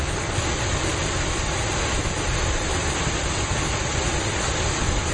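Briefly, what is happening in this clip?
Waterfall and rocky cascades.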